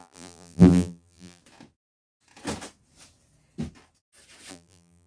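Utility knife cutting along the lid seam of a large polystyrene foam box, heard as a series of short scraping bursts of blade and hands on foam, the loudest about half a second in.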